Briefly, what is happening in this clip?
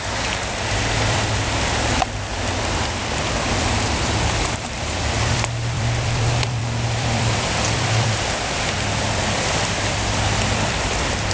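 Heavy rain mixed with hail falling, a dense, steady patter of drops and small ice pellets hitting the yard.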